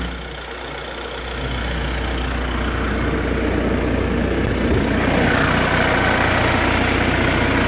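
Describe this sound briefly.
2019 Hyundai Tucson's CRDi four-cylinder diesel engine idling steadily.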